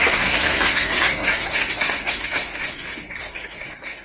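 Audience applauding: a dense patter of many hands clapping that gradually fades away toward the end.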